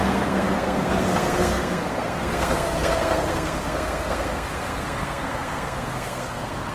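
A heavy tanker truck's engine runs with a low drone as it crosses a road bridge, slowly fading as it pulls away, over the steady rush of a river.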